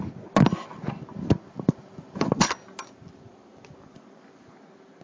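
Several sharp knocks and metallic clinks in the first three seconds, the last one ringing briefly, then only a faint steady room hum.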